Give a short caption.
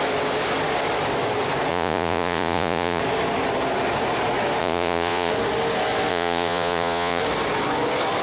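Engines of dirt-track race cars running laps, a steady drone whose pitch wavers slowly up and down as the cars circle the track.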